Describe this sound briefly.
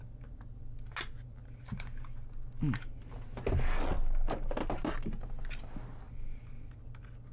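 Scattered clicks and snaps of hand tools working the plastic case of an HP MU06 laptop battery pack being taken apart.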